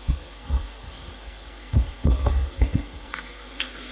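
Irregular clicks and soft knocks of hands handling the microphone, starting a moment in and growing busier from about two seconds in.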